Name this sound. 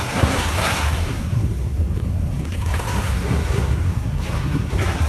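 lake waves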